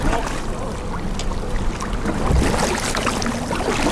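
Choppy water lapping and splashing against a kayak's hull, with the splashes of paddle strokes dipping in.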